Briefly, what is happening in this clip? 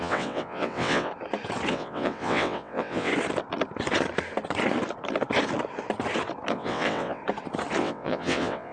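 Footsteps crunching in packed snow at a walking pace, a quick run of short crunches with small scrapes.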